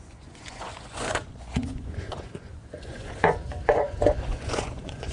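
A sheet laid over a freshly filled foot hole on a cricket pitch being handled and moved on the ground: scattered rustling and crinkling with light knocks and clicks.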